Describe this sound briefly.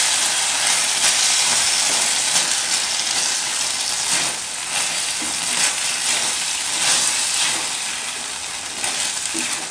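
Chicken sausages sizzling in a nonstick frying pan in a reducing sauce glaze, with a silicone utensil stirring and turning them now and then. The sizzle eases gradually as the sauce thickens.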